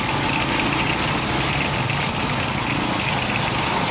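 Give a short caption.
An engine running steadily under a constant hiss.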